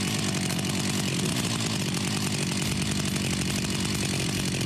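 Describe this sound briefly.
Two-stroke chainsaw being started after sitting unused, with a carburettor that needs tuning. It fires in about eight quick loud bursts and dies.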